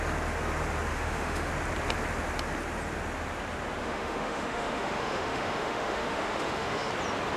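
Steady rushing outdoor ambience, a hiss of wind or distant water, with a few faint, high, short chirps.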